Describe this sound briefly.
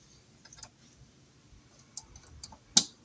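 Pliers and stiff insulated wires being handled at a metal electrical box: a few light clicks.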